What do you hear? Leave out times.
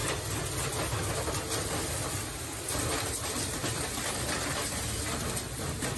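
Steady rush of compressed air from a Scorpion air-whip agitation tool scrubbing inside a duct, with irregular rattles and knocks as it whips against the duct walls, over the constant low rumble of a truck-mounted PTO duct-cleaning vacuum pulling out the loosened dust.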